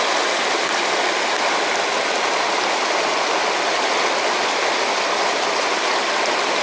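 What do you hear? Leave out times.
Shallow rocky stream rushing over stones and small rapids, a steady, unbroken sound of running water.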